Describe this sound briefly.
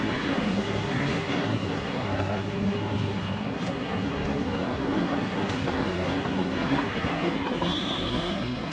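City street ambience: steady traffic noise from passing engines, with scattered short horn beeps and indistinct voices of people nearby.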